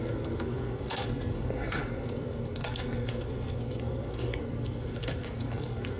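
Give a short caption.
Wet, boiled label being peeled by hand off a Fujifilm disposable camera's plastic body: scattered sharp clicks and crackles of the sticker tearing away and fingers working the plastic, over a steady low hum.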